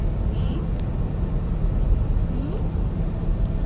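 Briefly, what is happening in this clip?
Steady low rumble of a car's tyres and engine heard from inside the cabin while driving along a road.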